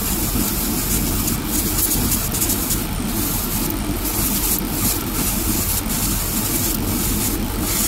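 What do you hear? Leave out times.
Gravity-feed airbrush spraying paint in short, repeated bursts of hiss, over a steady low hum.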